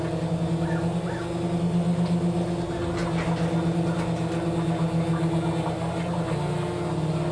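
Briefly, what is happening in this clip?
Quadcopter's four brushless motors and propellers humming steadily in flight, the pitch wavering slightly as the throttle shifts.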